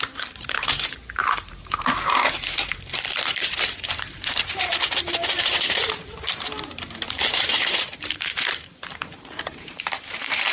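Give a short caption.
Printed foil wrapper of a surprise egg being crinkled and torn open by hand, in irregular bursts of rustling.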